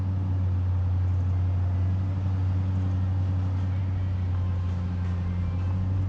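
Steady engine and road noise of a moving vehicle heard from inside the cabin: an even, low drone.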